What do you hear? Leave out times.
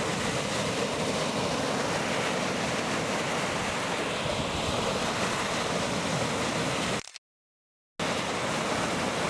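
Choppy waves breaking and washing up onto a pebble shore: a steady, dense rush of surf.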